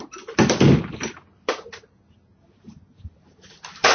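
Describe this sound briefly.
Nerf Retaliator foam-dart blaster being handled and fired.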